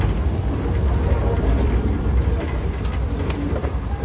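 Heritage tourist train carriage rolling along the track: a steady low rumble of wheels on rails, with a few faint clicks.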